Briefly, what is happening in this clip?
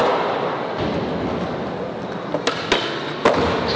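Skateboard wheels rolling on smooth concrete, with the board sliding along a metal rail in a frontside boardslide. Several sharp clacks of the pop and landing come through.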